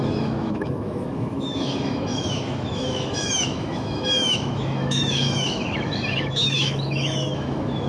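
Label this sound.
bird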